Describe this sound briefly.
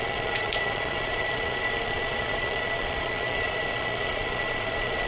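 Pulsed power circuit for an HHO electrolysis cell running under load at about 2 amps, with its cooling fan: a steady electrical hum with a steady high whine over fan noise.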